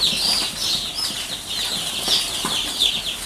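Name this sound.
chick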